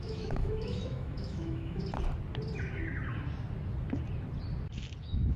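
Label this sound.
footsteps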